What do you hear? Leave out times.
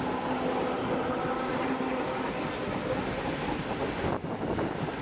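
ER9M electric multiple unit running past at close range, wheels rumbling on the rails with steady humming tones underneath.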